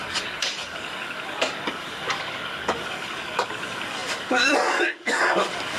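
A person coughs about four and a half seconds in, the loudest sound here. Before it come a few sharp, light clicks spaced roughly half a second to a second apart, over a steady high hiss.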